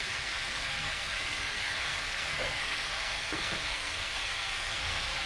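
Mixed vegetables (sliced gourd and potato) frying in hot oil in a kadhai, a steady even sizzle.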